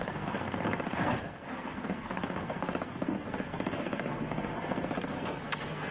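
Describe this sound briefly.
Waves rushing and slapping along a Fountaine Pajot Lavezzi 40 catamaran's hull as it punches into heavy seas, heard from inside the forward cabin: a steady rush of water with a few sharp knocks. There is no heavy slamming from under the bridge deck.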